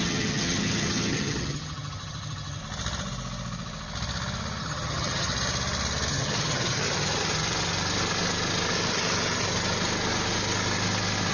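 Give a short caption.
Ferrari 95RS tractor's 40 hp Lombardini diesel engine running steadily under load, driving a tractor-mounted brush-cutter through grass and weeds.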